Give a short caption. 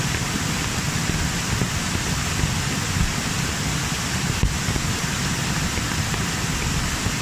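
Steady rushing of falling water from a small rocky waterfall and rain, with a few sharp ticks.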